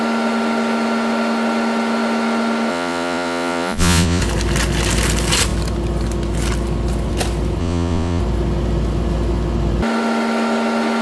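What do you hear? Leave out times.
Steady machine hum at an even level, with a few light clicks of metal parts being handled as a water pump is fitted to its housing.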